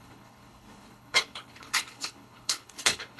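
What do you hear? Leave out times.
Invisible tape being pulled off the roll and torn off in short strips.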